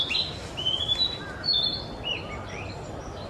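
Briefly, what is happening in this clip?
A young male narcissus flycatcher singing.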